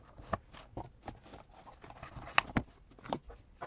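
Cardboard watch box being opened by hand and the watch lifted out: a string of light taps, clicks and rustles, with the sharpest knock about two and a half seconds in.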